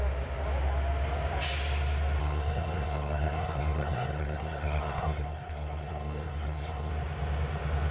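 Two diesel freight locomotives rumbling slowly past at close range, their engines making a steady, heavy low drone. A brief burst of hiss comes about two seconds in.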